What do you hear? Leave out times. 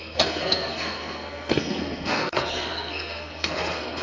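Badminton rally on an indoor court.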